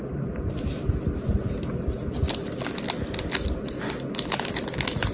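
Wrapper of a Topps Stadium Club trading-card pack being crinkled and torn open by hand: a run of small, sharp crackles that gets busier after about two and a half seconds.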